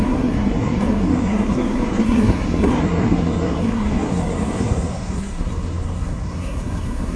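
Steady low drone of boat motors, with a thin high whine over it that stops about five seconds in, after which the drone carries on lower.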